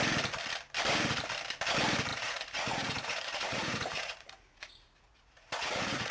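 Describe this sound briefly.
Stihl 08 chainsaw's two-stroke engine being pull-started on full choke: about eight quick pulls of the recoil starter in a row, each turning the engine over in a short burst of rapid pulses.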